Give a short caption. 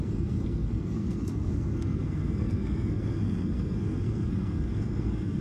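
Steady cabin noise of a jet airliner on its landing approach: a low, even rumble of engines and airflow heard from inside the cabin.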